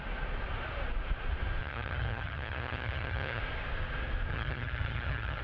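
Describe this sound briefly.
The six turbofan engines of the Antonov An-225 Mriya running at high power on its takeoff run: a steady jet rumble and whine.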